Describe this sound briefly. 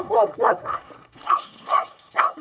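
Dog barking over and over in quick runs of short, sharp barks.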